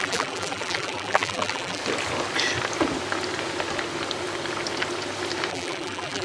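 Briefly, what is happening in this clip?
Semolina pastries deep-frying in hot vegetable oil: a steady sizzle of bubbling oil, dotted with many small sharp crackles and pops.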